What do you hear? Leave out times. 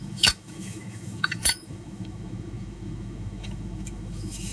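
Zippo lighter's hinged metal lid snapped shut and flipped open again.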